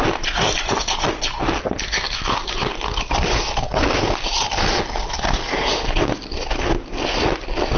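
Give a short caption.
Porous, cola-soaked ice being bitten and chewed, a dense, rapid crunching and crackling that keeps up throughout.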